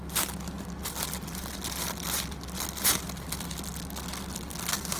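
Clear plastic packaging crinkling as a squishy is squeezed inside it, in scattered crackles, the loudest about three seconds in, over a steady low hum.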